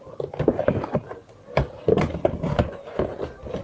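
Cardboard toy box being handled and folded by hand: irregular taps, scrapes and rustles of the card.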